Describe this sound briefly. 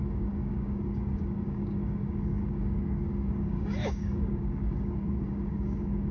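Cabin noise of a Boeing 737 MAX 8 taxiing with its CFM LEAP-1B engines at idle: a steady low engine hum over a rumble.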